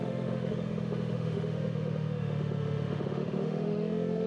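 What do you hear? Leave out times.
Single-cylinder four-stroke engine of a Honda Vario 110 scooter bored up to 130cc, running through an aftermarket racing exhaust while being ridden, heard from the rider's seat.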